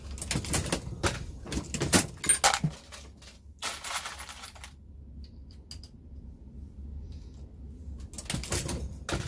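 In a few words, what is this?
reloading press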